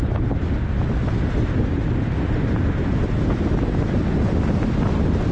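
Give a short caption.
Steady low rumble of wind on the microphone and road noise from a car being driven.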